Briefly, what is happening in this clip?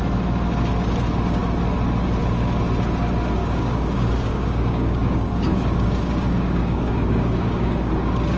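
Mahindra 1626 compact tractor's three-cylinder diesel engine running steadily, with a few sharp cracks of breaking brush and wood.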